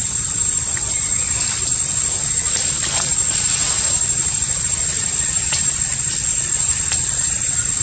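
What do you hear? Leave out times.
Insect chorus.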